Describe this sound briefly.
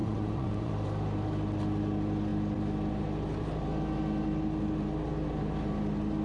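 Riding lawn mower engine running steadily at high throttle as the mower drives across the lawn.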